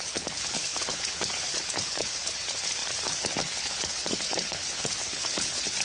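Rain falling in forest: a steady hiss with many irregular, sharp taps of single drops striking close by.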